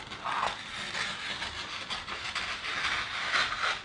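Scissors cutting through a sheet of paper in one continuous cut, the blades rasping through the paper as the sheet rustles.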